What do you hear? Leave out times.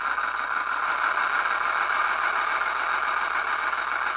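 QSI sound decoder playing a recorded ALCO 244 diesel engine through an HO-scale model locomotive's small speaker.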